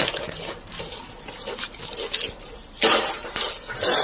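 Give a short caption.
A hand squeezing and kneading a wet mash of soaked brown bread, egg and milk in a steel bowl: irregular squelching, sticky smacks and occasional sharp clicks.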